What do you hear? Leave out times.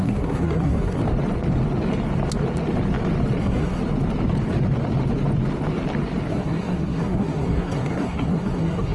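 Polygon Siskiu mountain bike's knobby tyres rolling over desert gravel, a steady rushing noise with wind buffeting the microphone.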